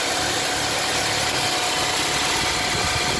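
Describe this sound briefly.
Car engine idling steadily.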